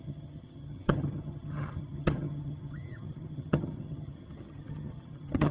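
Aerial fireworks shells bursting: three separate bangs a little over a second apart, then a fast string of crackling pops near the end.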